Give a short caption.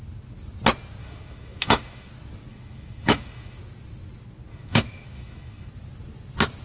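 Monkey nuts (peanuts in their shells) wrapped in a cloth, crunched and struck with a wooden handle.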